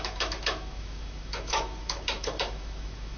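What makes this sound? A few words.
calculator keys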